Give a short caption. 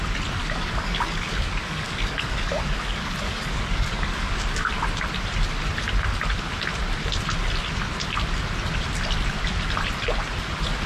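Steady spring rain falling, an even hiss sprinkled with many separate drop ticks.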